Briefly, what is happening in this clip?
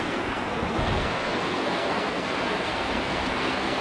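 Rushing river water splashing over a shallow rapid, close to the camera.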